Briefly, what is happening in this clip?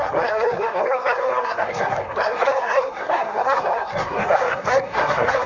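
A crowd of shelter dogs barking excitedly all at once, many short overlapping barks and yelps running together into a continuous din.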